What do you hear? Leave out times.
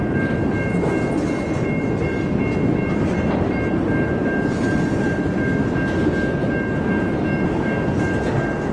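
Covered hopper cars of a freight train rolling past at close range: a steady rumble of wheels on rail with occasional clacks at rail joints, and a steady high squeal over it that fades and returns.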